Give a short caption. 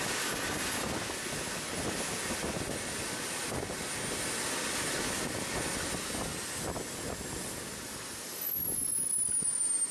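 Small model jet turbine engine running with a loud roar and a high whine.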